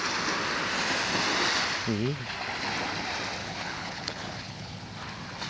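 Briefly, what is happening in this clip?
Waves washing onto a shore.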